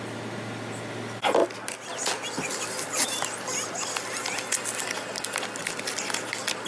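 A steady low hum, then about a second and a half in a sharp knock, followed by a run of small clicks, taps and rustles as small objects are handled close to the microphone.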